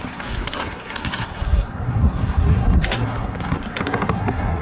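Handling noise from fighting a hooked bass out of a plastic kayak: scattered knocks and clicks of gear against the hull, one sharp knock about three seconds in, over a low rumble of wind on the microphone.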